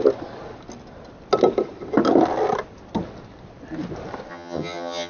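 Scattered clicks, knocks and rustles of fishing tackle being handled while a hook and line are rigged, loudest in a short cluster about one to two and a half seconds in.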